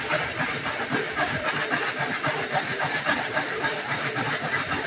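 Slatmill clattering under a running dog: the treadmill's slats rattle in a fast, even rhythm as the dog drives them round.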